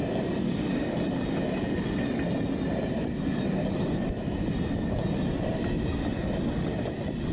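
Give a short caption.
Long freight train of empty flat wagons rolling past close by: a steady heavy rumble of wheels on rail, with a continuous high-pitched squeal from the wheels over it.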